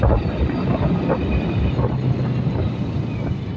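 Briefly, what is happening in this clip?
Honda motorcycle's small single-cylinder engine running while riding over a rough dirt road, with scattered knocks and rattles.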